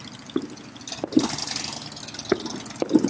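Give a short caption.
Distant aerial fireworks heard from about two miles away: irregular pops and bangs of shells bursting.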